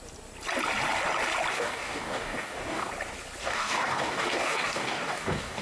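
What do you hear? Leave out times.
Kayak paddle strokes in calm river water.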